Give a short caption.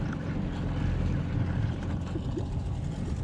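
Outboard motor on an inflatable boat running steadily, a low even hum, under wind and water noise.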